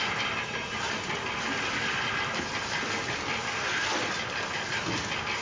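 Electric concrete mixer running, its rotating drum tumbling a concrete mix in a steady rattling hiss, with occasional scrapes of shovels digging into dry mix.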